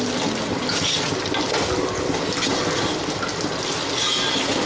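Chicken pieces in curry masala frying and sizzling in a pan as they are stirred, with the spatula scraping and clicking against the pan now and then. The chicken's own liquid has cooked off, so the masala is frying in the oil.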